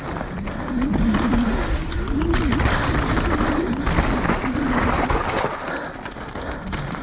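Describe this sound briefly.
Downhill mountain bike ridden fast over a rough dirt trail.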